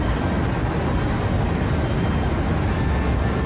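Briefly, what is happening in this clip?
Busy city street ambience: a steady low rumble of road traffic.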